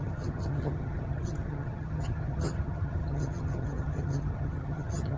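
Graphite pencil scratching on drawing paper in short, irregular strokes, faint, as lines are sketched in.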